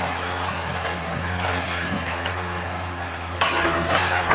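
Hitachi ZX 870-3 high-reach demolition excavator's diesel engine running with a steady low drone, under irregular knocks and crackles of concrete breaking and debris falling as the attachment works the tower block, with a sharper crack about three and a half seconds in.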